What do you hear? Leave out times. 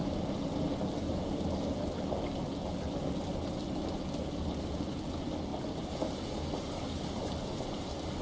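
Steady heavy rain, an even hiss with a low rumble underneath.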